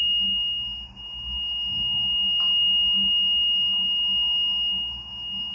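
A single steady high tone of about 2,858 Hz from a smartphone tone generator, sounding into a plastic-bottle tube whose lower end is closed by water. The tone's loudness drops sharply about a second in, swells back up and sinks again near the end, as the length of the air column moves in and out of resonance with the tone.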